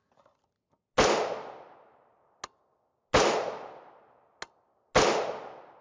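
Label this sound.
rifle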